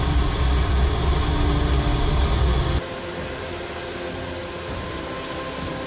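Loud low rumble of machinery in a C-17 cargo bay during Humvee loading, which changes abruptly about two and a half seconds in to a quieter steady hum with a thin high-pitched whine as a Humvee drives down the cargo ramp on the flight line.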